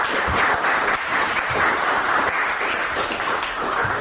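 Audience applauding, a burst of clapping that dies away near the end.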